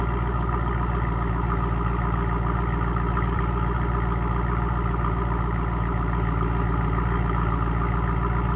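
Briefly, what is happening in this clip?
Dodge Challenger T/A 392's 6.4-litre HEMI V8, mid mufflers deleted, idling steadily just after a cold start.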